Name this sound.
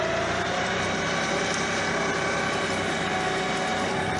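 tractor engine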